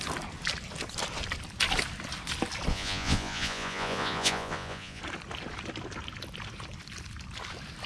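Hands digging into a water-filled mud crab hole in mangrove mud: irregular splashing, sloshing and squelching of muddy water, sharpest about three seconds in, over a low rumble.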